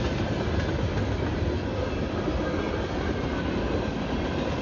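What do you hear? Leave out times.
Freight cars of a Norfolk Southern mixed freight train rolling past close by: a loud, steady rumble with the wheels clattering over the rail joints.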